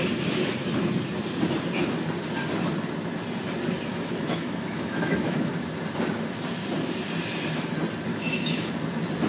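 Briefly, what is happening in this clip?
Train wheels heard from aboard a slow-moving caboose hop train: a steady low rolling rumble on the rails.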